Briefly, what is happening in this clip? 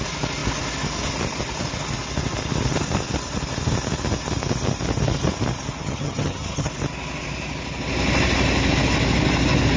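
Home-built bandsaw mill running with its blade cutting lengthwise through a hard jowar-wood beam: a steady machine drone mixed with sawing noise.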